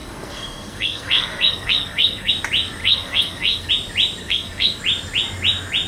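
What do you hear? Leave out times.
A bird singing.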